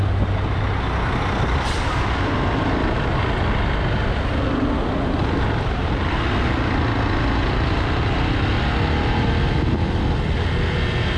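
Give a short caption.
Road traffic heard from a moving vehicle: a steady engine drone with road noise.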